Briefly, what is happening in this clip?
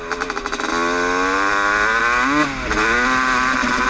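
1996 Honda CR250R's single-cylinder two-stroke engine under way, revving up and down: the pitch climbs repeatedly and drops back with short breaks as the throttle is rolled off and gears change.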